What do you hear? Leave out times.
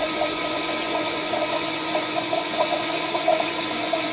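Single-serve coffee maker brewing: its pump hums steadily while a thin stream of coffee pours into a glass jar.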